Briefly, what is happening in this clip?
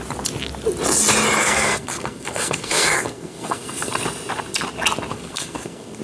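Close-miked chewing and smacking of a man eating rice mixed with spicy stir-fried webfoot octopus: a dense run of short wet clicks, with a few louder bursts scattered through.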